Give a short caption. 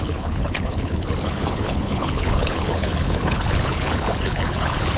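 Small sea waves lapping and washing over shoreline rocks, with wind rumbling on the microphone and a few small clicks.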